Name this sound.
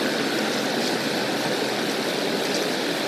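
ambient noise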